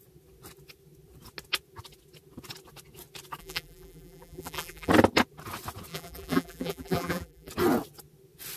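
Plastic Ohuhu markers clicking and rattling against each other as they are picked out of their packed fabric case, followed in the second half by several louder zipper pulls as the case is zipped shut.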